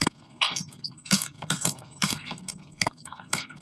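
Typing on a computer keyboard: about a dozen irregularly spaced keystrokes as lines of code are entered.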